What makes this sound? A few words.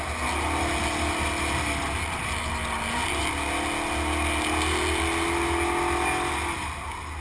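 car engine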